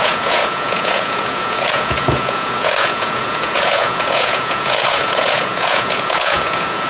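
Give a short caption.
3x3 Rubik's cube being turned by hand: rapid bursts of plastic clicks and rattles as its layers snap round, broken by short pauses.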